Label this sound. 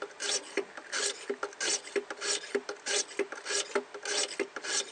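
knife sharpener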